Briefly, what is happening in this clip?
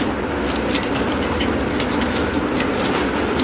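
Small clicks, taps and rubbing from the plastic housing and circuit board of a disassembled old compact camera being handled, over a steady low background hum.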